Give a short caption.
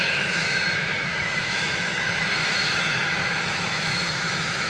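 Twin Pratt & Whitney Canada JT15D turbofan engines of a Cessna Citation II/SP business jet running on the ground: a steady whine and rush with thin high tones on top.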